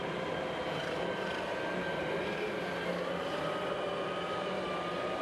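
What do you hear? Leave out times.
1:8 scale RC John Deere 8530 tractor pulling a loaded dump trailer: a steady mechanical running noise with a faint whine that drifts slowly in pitch, over the continuous din of a busy hall.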